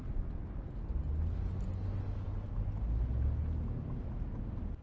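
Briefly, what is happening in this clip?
A boat engine runs with a steady low rumble, along with water and wind noise.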